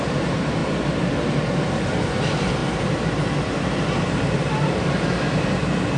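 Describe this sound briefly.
Interior of an R160 subway car on the F line: steady rumble and hum of the car running.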